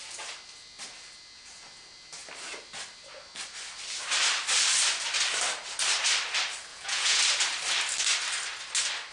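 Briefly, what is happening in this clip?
Heavy-duty aluminium foil crinkling and rustling as it is handled and pressed over a roasting pot.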